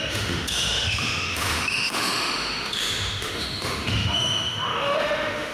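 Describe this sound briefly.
Badminton doubles rally on a wooden gym floor: repeated sharp racket strikes on the shuttlecock, short high shoe squeaks and footfalls. Everything rings with the echo of a large hall.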